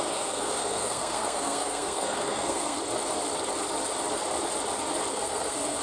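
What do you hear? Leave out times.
Western-style toilet with a wall-pipe flush valve being flushed: a few clicks from the flush handle.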